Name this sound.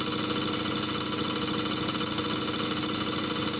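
test bench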